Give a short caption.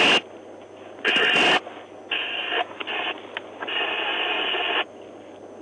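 Police cruiser's two-way radio.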